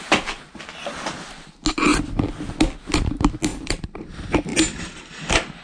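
Scissors working: an irregular run of sharp snips and clicks over the last four seconds, with some light handling knocks.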